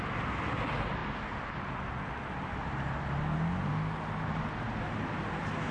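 Road traffic on the adjacent roadway: a steady noise of tyres and engines, with an engine hum rising a little in pitch about halfway through and then holding.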